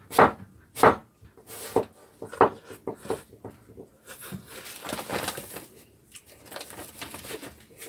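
Kitchen knife cutting through food onto a wooden cutting board: a few sharp chops about a second apart, then fainter, irregular taps. Soft rustling around four and a half seconds in, with another sharp chop at the end.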